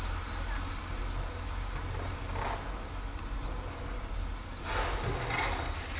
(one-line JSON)
{"title": "all the mornings of the ... - feb 10 2013 sun", "date": "2013-02-10 09:39:00", "latitude": "46.56", "longitude": "15.65", "altitude": "285", "timezone": "Europe/Ljubljana"}